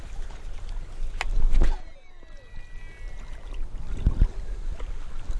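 Baitcasting reel cast: a click and a rod swish about one and a half seconds in, then the spool's thin whine falling in pitch as line pays out, and two clicks near the end. The cast ends in a backlash, or bird's nest, on the spool. A steady low wind rumble on the microphone lies under it all.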